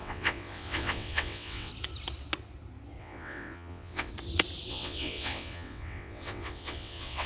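Scattered sharp crackles and light rustling of dry pine needles and leaves as a dark-morph Eurasian red squirrel digs and rummages in the forest-floor litter.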